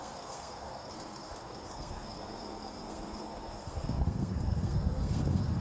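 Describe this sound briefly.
Crickets trilling in a steady, high-pitched chorus.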